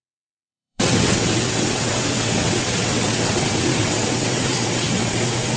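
Steady rushing, water-like noise with a low hum underneath, cutting in suddenly about half a second in after dead silence.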